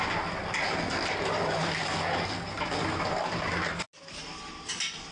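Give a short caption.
Wood-pressed ghani oil mill grinding coconut pieces in its steel bowl: a steady machine hum under dense crackling and clinking.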